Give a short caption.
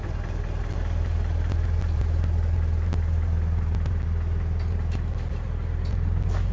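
A vehicle engine idling close by, a steady low hum that holds its level with slight swells.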